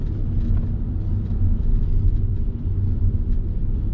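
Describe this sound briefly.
Steady low rumble of a car on the move, mostly road and wind noise, with faint scattered ticks and rattles.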